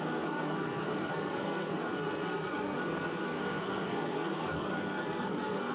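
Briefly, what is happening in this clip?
CNC lathe turning a metal workpiece under flood coolant.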